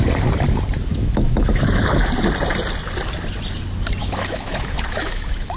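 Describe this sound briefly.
Kayak being paddled: water splashing and dripping off the paddle and lapping at the plastic hull.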